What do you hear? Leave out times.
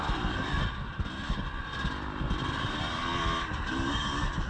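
Yamaha IT 250 two-stroke single-cylinder dirt bike engine revving up and dropping back again and again as it is ridden hard over rough ground. A steady rough rattle and knocking runs underneath.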